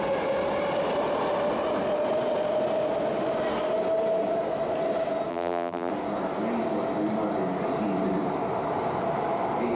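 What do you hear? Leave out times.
BART subway train pulling out of an underground station.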